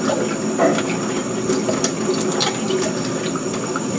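Water running steadily from a kitchen tap into a sink, with small scattered clicks.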